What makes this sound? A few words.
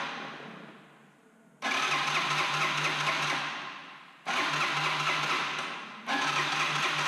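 motorcycle starter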